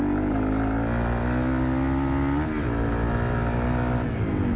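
Yamaha TW200's single-cylinder four-stroke engine pulling the bike along a dirt trail. Its pitch rises steadily, dips briefly midway, rises again and falls off about four seconds in as the throttle eases.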